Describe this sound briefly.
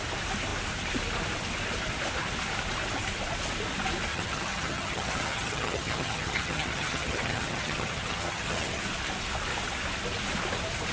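Water rushing and spattering steadily: an even hiss with a few faint ticks.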